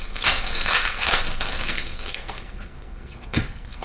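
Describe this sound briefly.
Foil trading-card pack wrappers crinkling and tearing as they are ripped open by hand.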